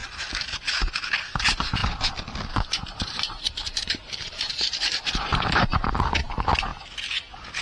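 Soldering iron tip rubbed on sandpaper to clean it, a run of irregular scraping strokes with small clicks and knocks.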